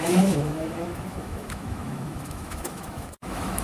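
A dove cooing once in the background, a short call of a few low notes stepping down in pitch, within the first second.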